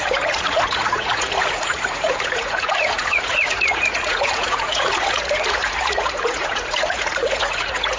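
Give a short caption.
Stream water running over rocks.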